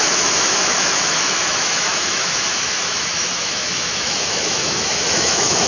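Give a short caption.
Surf washing onto a sandy beach.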